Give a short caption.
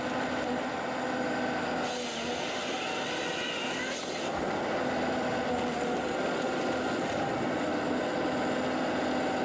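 Forestry harvester at work.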